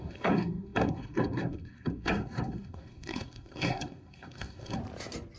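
A series of irregular knocks and crunches, about a dozen over six seconds, louder in the first half.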